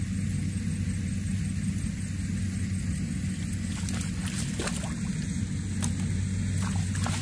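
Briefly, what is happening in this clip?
A small engine running at a steady speed, with water pouring and trickling, and a few sharp clicks.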